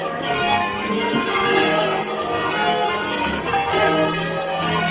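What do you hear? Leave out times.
A ring of church tower bells being rung in changes, the bells striking one after another in a steady, unbroken rhythm. The bells are heard from the ringing chamber beneath them.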